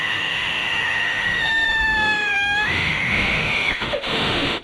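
Angry domestic cat yowling in long, drawn-out howls: one that drops in pitch at its end, then a second with hardly a pause, broken briefly near the end. It is the aggressive caterwaul of a cat warning someone off.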